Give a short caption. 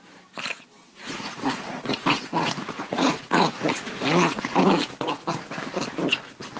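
Chihuahua growling in play as it thrashes and rolls on a bed, with the rustle of the bedding.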